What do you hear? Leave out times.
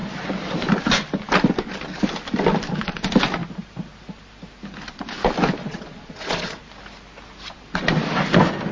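Rummaging in a wooden drawer: rustling and scraping with a few sharp knocks.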